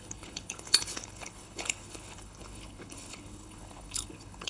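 A person chewing a mouthful of dushbara dumplings in broth, with wet mouth smacks and a few sharp clicks, the sharpest about a second in.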